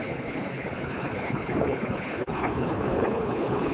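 Caterpillar 320L hydraulic excavator's diesel engine running steadily, with a brief dropout about two and a half seconds in.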